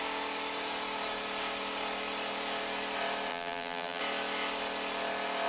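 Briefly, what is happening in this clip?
Electric drill spinning a purple abrasive stripping disc against the wheel-arch sheet metal to take off rust, a steady motor whine.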